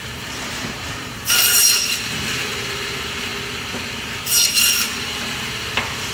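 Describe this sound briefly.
Omega Foodtech meat band saw running steadily, its blade screeching in about ten short bursts as it cuts through lamb bone and meat.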